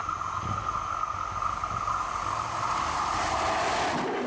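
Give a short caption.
Trains passing on ballasted track: the tail of a passenger train running by.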